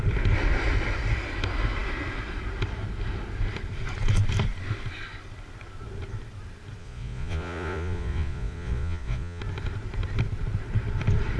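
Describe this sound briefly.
Wind rumbling on a GoPro's microphone as a snowboard rides downhill, with the board's edge scraping across packed snow in surges on each turn.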